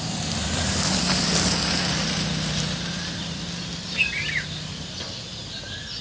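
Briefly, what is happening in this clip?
Roadside ambience.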